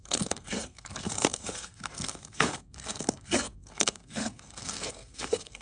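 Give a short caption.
Hands squeezing and pressing a pale, textured slime, making dense crackling and popping clicks.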